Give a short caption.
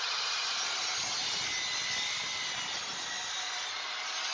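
GMC mitre saw starting with a whine and cutting through a scrap-wood plank.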